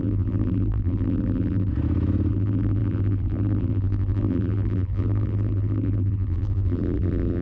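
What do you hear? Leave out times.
KTM 990 Adventure R's V-twin engine with Akrapovič exhaust running at low, varying revs on rough trail.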